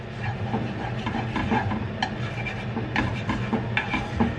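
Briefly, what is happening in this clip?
Glass noodles being stirred with wooden chopsticks in a pot of simmering soy-sauce glaze: a sizzling bubble with many short clicks and taps of the chopsticks against the pan, over a steady low hum.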